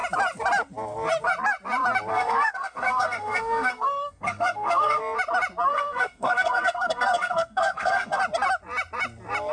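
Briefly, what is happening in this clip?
A large flock of Canada geese honking, with many overlapping calls in a continuous din.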